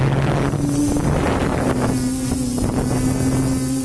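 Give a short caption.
Multirotor drone's propellers spinning up and lifting off.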